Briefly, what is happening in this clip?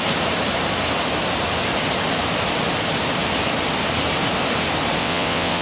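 Waterfall rushing steadily: an even, unbroken roar of falling water.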